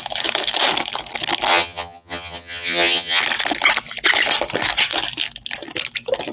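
Foil wrapper of a Topps Bowman baseball card pack crinkling and tearing as it is pulled open by hand, in several spells of crackly rustling with short pauses between.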